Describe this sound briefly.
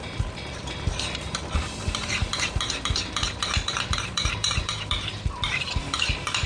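Udon noodle broth boiling in a non-stick pan.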